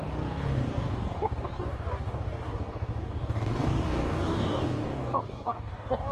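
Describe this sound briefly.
Off-road engines running at low revs: a Honda CRF230F dirt bike's single-cylinder four-stroke and a Yamaha Grizzly quad bike, the pitch rising and falling as they work along a trail.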